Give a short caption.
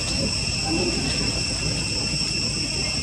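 Steady chorus of insects: a continuous high-pitched ringing drone at several pitches at once, over a low rumble.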